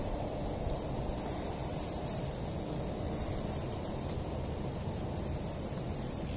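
A flock of Bohemian waxwings giving faint, high, thin trilling calls, short and repeated about once a second, with a louder pair about one and a half seconds in, over a steady low rumble.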